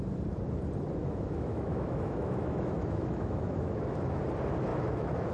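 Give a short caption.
Steady low rumble, with most of its weight in the deep range and no distinct events.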